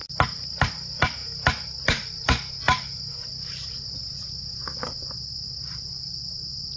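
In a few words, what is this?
wood chopping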